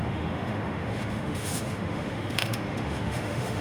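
A few brief, faint scratches of a pencil drawn along a PVC pipe to mark a cutting line, over a steady low background hum.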